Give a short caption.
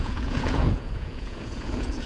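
Mountain bike riding down a dirt trail: tyre noise and rumble over the ground, with frequent knocks and rattles from the bike over bumps.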